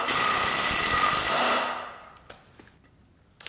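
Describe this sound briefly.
Makita XDI16 brushless cordless impact driver running steadily while driving a screw into softwood with a PZ2 bit.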